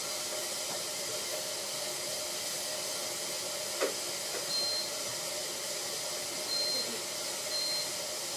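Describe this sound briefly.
Dental surgical suction running with a steady hiss and hum.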